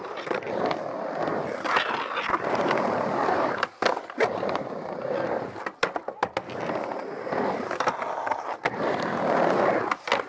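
Skateboard wheels rolling over the concrete ramps of a skatepark, a steady rumble broken by frequent sharp clacks from the board and trucks.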